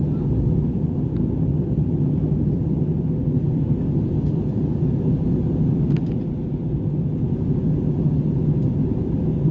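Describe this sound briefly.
Jet airliner cabin noise heard from a window seat: a steady, low drone of the engines and the airflow over the fuselage.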